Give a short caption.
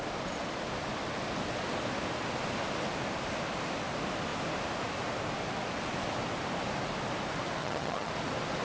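Steady rush of a river in flood, fast muddy water churning.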